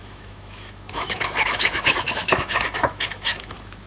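After about a second of quiet, a run of dry rustling and scratching as a sheet of patterned craft paper is handled, lasting a little over two seconds.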